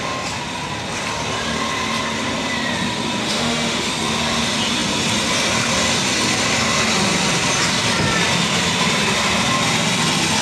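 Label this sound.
pocket bike engine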